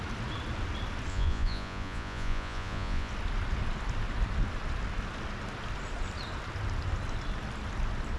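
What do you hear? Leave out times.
Shallow mountain river running over a stony bed: a steady rush of water. A few short bird calls sound over it.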